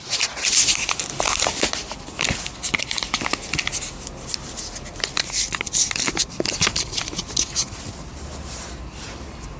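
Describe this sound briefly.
Hands handling a Kinder Joy egg's plastic and wrapper.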